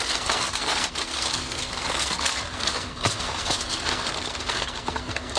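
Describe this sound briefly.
Aluminum foil crinkling and crackling as it is pressed down and crimped around the rim of a disposable aluminum pan, a continuous dense crinkle made of many small crackles.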